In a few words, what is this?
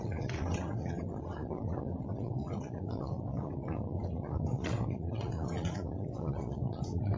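rain drip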